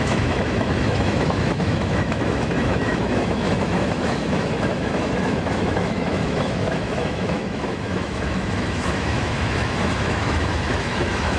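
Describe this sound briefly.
Freight cars of a long mixed freight train rolling past at about 18 mph, steel wheels clacking over the rail joints over a steady rumble.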